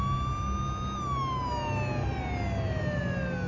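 An emergency vehicle siren wailing. It rises slowly for about a second, falls steadily for about three seconds, and starts to climb again at the end, over a steady low rumble.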